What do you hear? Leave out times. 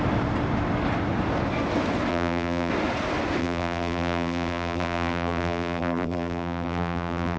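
Volvo hydraulic excavator demolishing a building: its diesel engine runs steadily under a continuous clatter and scrape of torn metal and concrete debris.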